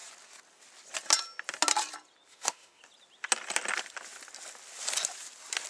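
Camping gear being handled and moved: a few light clinks and rattles, two of them ringing briefly like small metal parts, then rustling and crunching in the brush.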